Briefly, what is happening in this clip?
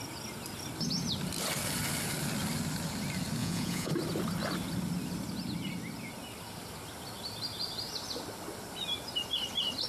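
Birds chirping and singing over faint steady background noise.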